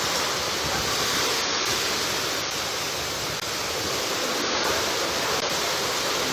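Torrential rain and floodwater running down a street: a steady, loud rush of water.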